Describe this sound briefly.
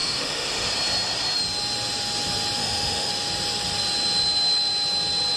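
Black Diamond JetForce avalanche airbag's electric jet fan running in reverse, sucking the air out of the 200-litre bag: a steady high whine over a rush of air.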